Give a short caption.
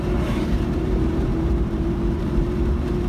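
Car engine under hard track driving, heard from inside the cabin over heavy road and wind rumble; the engine note rises and falls as the car accelerates and slows.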